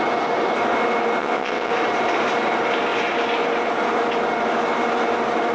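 Steady mechanical drone of rail-shed machinery around a carriage raised on lifting jacks for a bogie change, with a couple of constant hums and a few light metallic clicks.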